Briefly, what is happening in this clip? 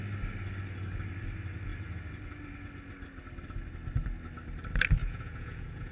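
Arctic Cat snowmobile engine running under way, its pitch rising and falling with the throttle, with three sharp knocks along the ride.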